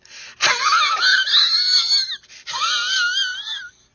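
A man's high-pitched, wavering wail in two long bouts, a comic sobbing cry, the second bout starting a little under three seconds in.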